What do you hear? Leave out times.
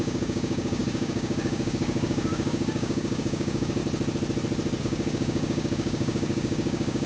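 An engine or motor running steadily at an even speed, with a fast regular pulse, loud enough to cover the knife work.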